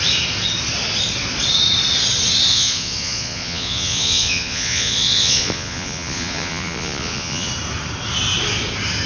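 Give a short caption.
Piglets squealing over and over, short high-pitched squeals overlapping one another, over a steady low hum.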